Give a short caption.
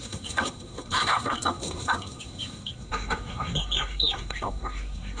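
Chickens clucking.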